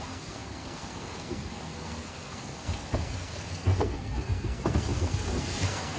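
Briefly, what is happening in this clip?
Ride boat moving along a water channel with water rushing and churning around it, and a few knocks as the boat bumps along the channel.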